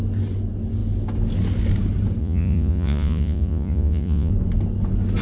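Truck engine running steadily at low speed, heard from inside the cab as the truck crawls over a rough dirt road, with a few light knocks and rattles.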